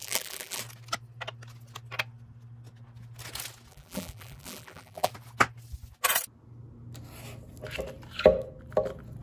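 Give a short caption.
Shopping packaging being torn open and crinkled by hand in a series of irregular rustles and sharp tearing strokes, over a low steady hum.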